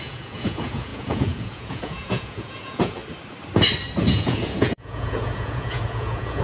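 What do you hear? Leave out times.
Passenger train wheels clattering over rail joints and points as the train rolls slowly into a station.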